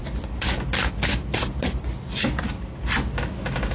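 A deck of tarot cards being shuffled by hand: a quick, irregular run of short card slaps and riffles.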